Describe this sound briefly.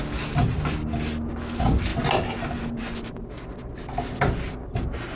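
Scattered knocks and clunks around a closet in a small room.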